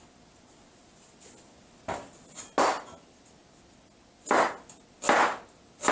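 A Chinese cleaver chopping an onion on a plastic cutting board: five sharp chops. Two lighter ones come about one and a half seconds in, then three louder ones near the end, about three-quarters of a second apart.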